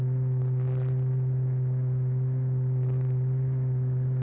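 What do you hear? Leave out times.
Steady drone of a radio-controlled model airplane's motor and propeller in cruising flight, heard from a camera mounted on the airframe, holding one pitch, with faint crackles now and then.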